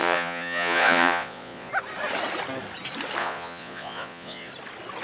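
The last chord of a strummed acoustic guitar rings and dies away over the first second or so, while gulls call again and again over a steady hiss.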